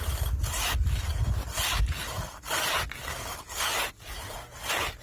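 Hand ice saw cutting a hole through thick sea ice: rasping back-and-forth strokes in a steady rhythm, about three strokes every two seconds.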